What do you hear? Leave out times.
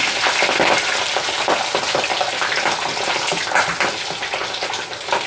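Breaded chicken drumsticks deep-frying in a saucepan of hot oil: a steady sizzle with scattered sharp pops of spattering oil.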